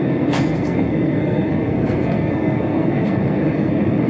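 Inside the carriage of a moving c2c electric train: the steady running noise of wheels on rails and the train in motion, with a brief click about half a second in.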